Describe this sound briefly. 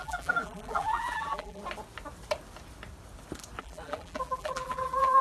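Chickens clucking and calling.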